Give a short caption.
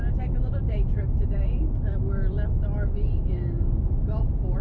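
Steady low road and engine noise heard from inside the cab of a vehicle cruising at highway speed, with no change in speed.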